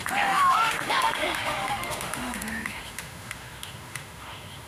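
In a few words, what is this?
bat hit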